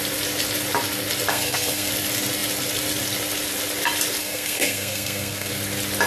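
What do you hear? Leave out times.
Wooden spoon knocking and scraping as mutton liver pieces are pushed off a plate into a pressure cooker, with a steady sizzle of frying in hot mustard oil and onions underneath. The knocks come irregularly.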